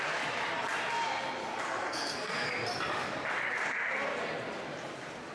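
Gymnasium crowd murmur and scattered distant voices, echoing in a large hall, during a stoppage in a basketball game.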